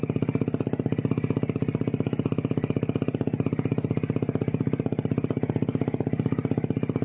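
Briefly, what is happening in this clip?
A boat's engine running at a steady speed with an even, unchanging hum while the boat is underway.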